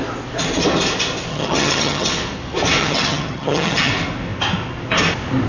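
A crowded pen of market hogs being herded, with short noisy squeals and grunts about once a second over a steady low hum.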